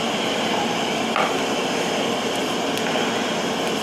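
Steady low hiss from a gas burner heating gravy in a cast-iron skillet, with one sharp click about one and a half seconds in.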